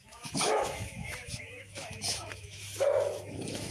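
A chow chow puppy barking in short barks, the loudest about three seconds in, over a low steady hum.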